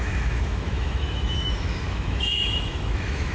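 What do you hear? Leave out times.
Steady low background rumble.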